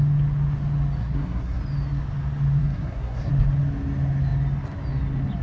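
A steady low mechanical hum that swells and dips, with small birds chirping now and then.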